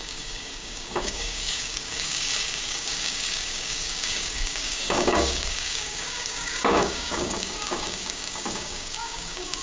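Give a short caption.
Chopped garlic sizzling in a little oil in a nonstick frying pan while being stirred with a silicone spatula.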